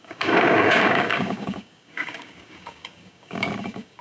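Model kit parts scraping and creaking against each other as a tight-fitting building piece is worked into its socket by hand. There is one long, loud scrape, then two shorter, fainter ones.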